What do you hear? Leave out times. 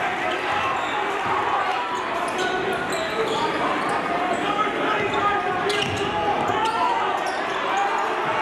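Live game sound in a high school gym: a basketball bouncing on the hardwood court amid steady crowd chatter, with scattered short thuds of play.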